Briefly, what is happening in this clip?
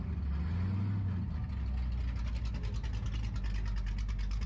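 Engine of a classic 1950s car running low and steady as it drives slowly past close by.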